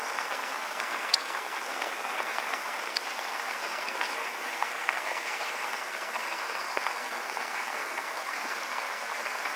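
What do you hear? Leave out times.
Seafood paella broth with clams and prawns simmering in a wide pan.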